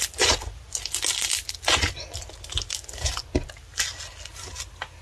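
Handmade slime squeezed and stretched between the hands, giving a rapid, irregular crackle of small pops as trapped air bubbles burst. The crackling thins out about four seconds in.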